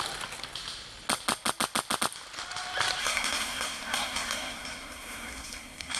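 Airsoft gun firing a rapid burst of about eight sharp shots in a second, about a second in, followed by fainter, more spaced shots from other players further off.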